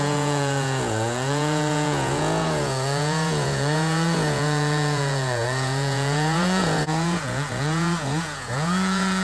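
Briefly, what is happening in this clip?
Echo CS-590 two-stroke chainsaw cutting through a fallen tree trunk, its engine pitch rising and falling over and over as the chain bites and frees in the wood.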